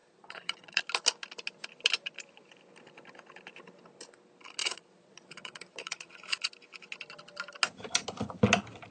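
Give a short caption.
Irregular light clicks and taps of plastic and metal parts as a sewing machine's hook compartment is handled and cleaned.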